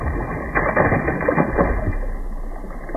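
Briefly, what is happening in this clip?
Baitcasting reel being cranked on a lure retrieve.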